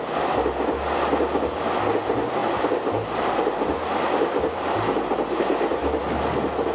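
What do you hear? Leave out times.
EMU3000 electric multiple unit passing through the station at speed: a loud, steady rush of wheels on rail, with a quick run of clickety-clack as the bogies cross rail joints.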